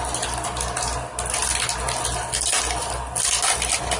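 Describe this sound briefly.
Foil wrapper of a trading-card pack crinkling and rustling as it is torn open and pulled off.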